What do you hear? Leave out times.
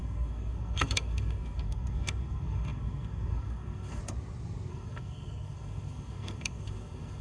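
A steady low machine hum.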